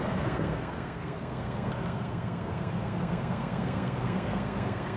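Mansory-tuned Mercedes G63 AMG 6x6's twin-turbo V8 running steadily while cruising, mixed with tyre and road noise, heard from a car following close behind.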